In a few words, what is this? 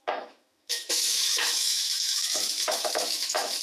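blender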